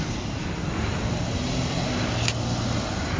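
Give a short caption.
Jeep Wrangler's engine revving hard as it drives through mud, heard at a distance.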